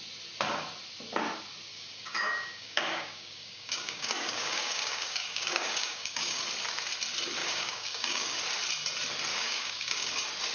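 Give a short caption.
Metal spatula stirring snails in their shells in a stainless steel pot, the shells clattering against each other and the pot in a long rattling stretch.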